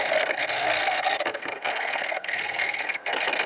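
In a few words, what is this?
file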